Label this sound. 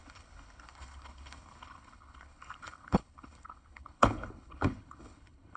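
water pouring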